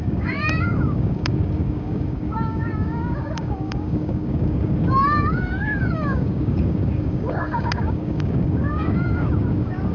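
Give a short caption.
Gulls calling again and again, short rising-and-falling cries, over the steady low drone of the tour boat's engine and wind.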